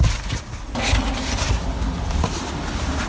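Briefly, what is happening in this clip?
SOOMLOOM folding egg-crate foam mat being handled and laid out on a car's floor: scattered rustles, creaks and soft knocks.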